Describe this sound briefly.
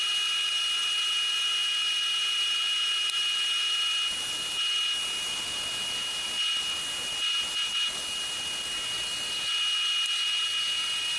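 A few light metal clicks from a chuck key on a drill chuck.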